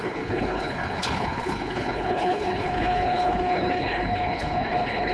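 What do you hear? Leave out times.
PET sheet extrusion line running.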